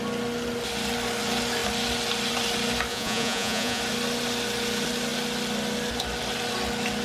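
A steady mechanical hum with hiss, like a small electric appliance motor running, with a few faint clicks.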